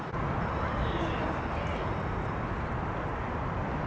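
Wind buffeting the microphone high up in the open air: a rough, uneven rumble with a hiss that thins out toward the top.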